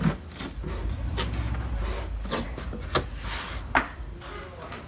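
Masking tape being rubbed and pressed down by hand onto a hard plastic drill case, with a few short clicks and taps against the plastic.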